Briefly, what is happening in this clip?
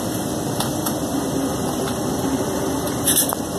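Onboard a Class 350 Desiro electric multiple unit running at speed: steady rumble of wheels on the rails with a low hum.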